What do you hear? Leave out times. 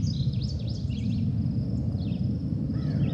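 Outdoor yard ambience.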